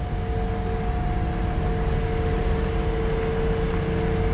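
ALCO RS32 diesel locomotive engine running steadily: a low rumble with a steady hum over it.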